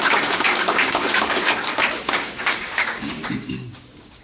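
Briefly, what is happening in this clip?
An audience applauding.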